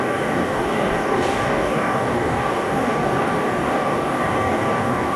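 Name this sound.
CNC lathe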